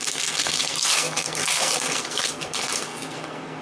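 Crinkling and tearing of a trading-card pack's foil wrapper being opened by hand: a quick, irregular run of crackles that dies away about three seconds in.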